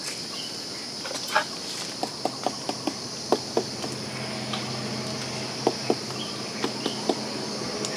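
Insects buzzing steadily at a high pitch, with a string of light knocks and clicks from about two and a half seconds in.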